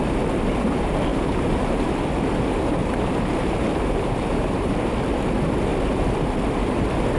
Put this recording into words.
Beside the creek, Stream sound, Traffic sound, Birds sound, Binaural recording, SoundDevice MixPre 6 +RODE NT-SF1 Bin+LR